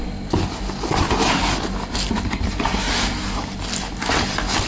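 A cardboard box being opened by hand: scattered taps and scrapes of the lid and flaps, with soft rustling of the plastic wrap around the phone inside.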